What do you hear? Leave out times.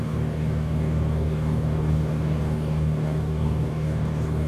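A single-engine piston airplane's engine and propeller running at a steady power setting, a constant low drone heard inside the cockpit.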